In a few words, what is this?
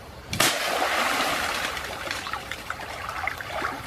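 water splashing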